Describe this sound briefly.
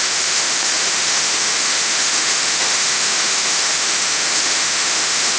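Soft rain falling steadily: an even, unbroken hiss of many fine drops, with no thunder.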